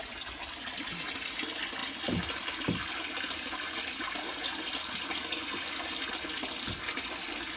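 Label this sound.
water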